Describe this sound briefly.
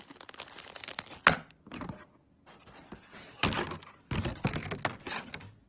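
Packaging rustling and crinkling in uneven bursts as it is opened and unfolded.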